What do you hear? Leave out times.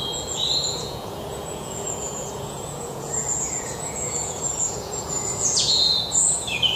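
Birds chirping and calling in short, quick, high notes over a faint steady outdoor background noise.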